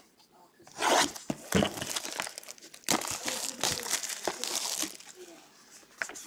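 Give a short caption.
Cellophane shrink-wrap on a cardboard trading-card box being cut, torn off and crinkled in the hands, in short, irregular crackles. Cardboard rustles as the box is opened.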